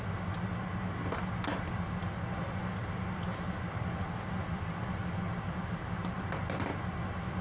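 Steady low room hum with a few light clicks: one about two seconds in and a quick cluster of two or three near seven seconds.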